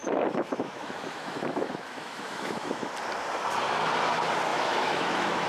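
Street traffic: a passing car's engine and tyres, rising steadily in level through the second half, with some wind on the microphone.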